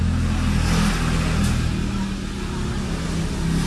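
Steady low hum under a faint rushing noise that swells about a second in and then eases off.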